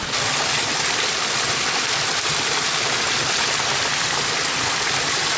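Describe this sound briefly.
Small mountain creek cascade pouring over rocks.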